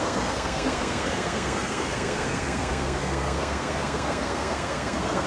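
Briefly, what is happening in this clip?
Shallow, fast-flowing stream rushing over a rocky bed.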